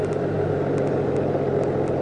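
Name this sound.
motorcycle engine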